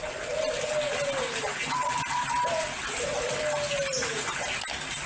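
Pigeon cooing: two long coos about three seconds apart, each a held note that slides down in pitch.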